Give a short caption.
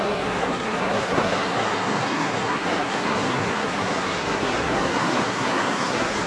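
Shallow mountain stream rushing over rocks in a riffle, a steady, even water noise.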